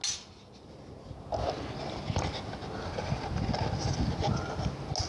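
Hands handling a Glock 17 pistol and a leather holster. There is a sharp click just after the start, then faint rustling with a few light clicks and taps as the gun is set down on a mat and the holster is picked up.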